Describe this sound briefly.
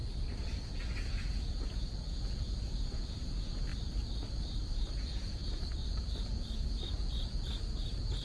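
Insects trilling steadily in dense woodland.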